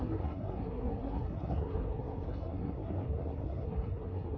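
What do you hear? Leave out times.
JR Freight DF200 diesel-electric locomotive passing at the head of a container freight train.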